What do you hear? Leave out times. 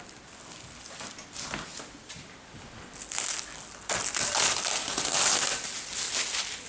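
A spatula working sticky sesame bread dough in a glass bowl, giving scattered short scrapes and squishes.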